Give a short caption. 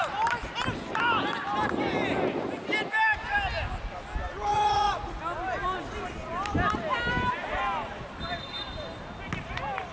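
Indistinct shouts and calls from several voices on and around a soccer field, overlapping throughout.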